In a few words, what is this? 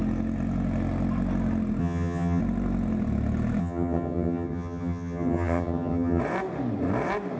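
motorcycle engine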